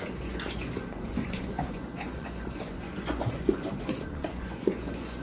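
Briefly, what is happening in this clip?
Dogs eating and licking food from plastic plates: faint wet licking and chewing.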